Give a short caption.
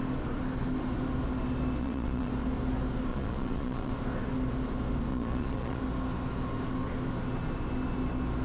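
Steady mechanical hum of a convenience store's refrigerated cases and ventilation.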